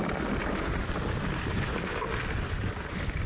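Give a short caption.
Mountain bike rolling down a trail, its tyres running over fallen leaves and dirt, with clicks and rattles from the bike over bumps.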